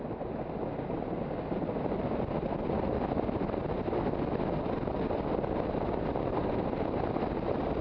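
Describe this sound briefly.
Wind rushing over the microphone of a camera mounted on a moving Yamaha XT660Z Ténéré motorcycle, with the bike running underneath.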